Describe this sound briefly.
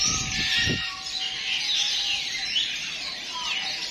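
Many birds chirping and squawking together in a dense, continuous chatter of short high calls.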